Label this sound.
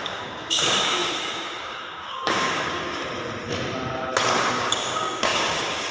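badminton racket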